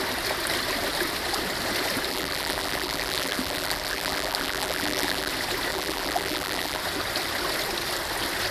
Quisipata, Peru - Irrigation canal through Quisipata
Binaural recording of one of the many irrigation canals you can find in the Andes valley of the river Aynín in Perú.